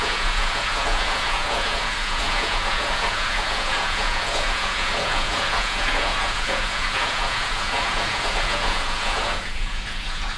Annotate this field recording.
set up of the installation of finnbogi petursson - filling in the water